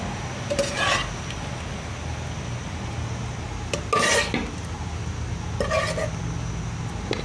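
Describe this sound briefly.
Steel ladle scraping and knocking against aluminium cooking pots as cooked rice and beef masala are spooned into layers. There are five or six short clattering scrapes.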